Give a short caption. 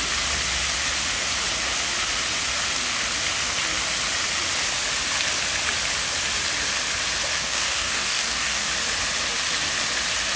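Many small fountain jets spraying water that falls and splashes into a pool: a steady hiss of falling water. A low rumble runs underneath.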